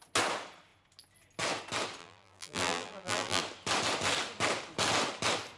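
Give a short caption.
Semi-automatic pistols firing.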